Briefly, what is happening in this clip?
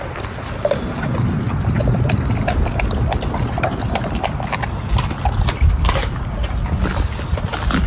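A pit bull chewing and gnawing on a whole raw chicken: irregular wet chewing clicks and crunches over a low rumble.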